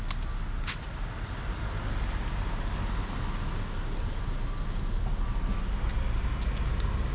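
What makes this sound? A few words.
car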